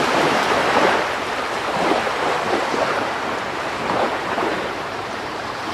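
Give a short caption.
Surf: waves breaking and washing on a sandy beach.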